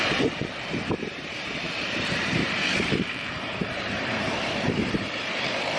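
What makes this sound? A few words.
airplane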